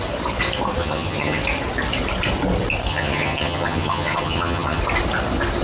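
Hot oil sizzling faintly around spinach and urad dal vadas deep-frying in a kadai, with many small scattered crackles and pops; the vadas are fried through on both sides.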